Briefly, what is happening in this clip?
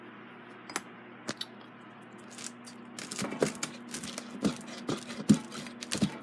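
Metal parts of an Emerson 77648 fan's base being handled on a workbench: a few scattered clicks.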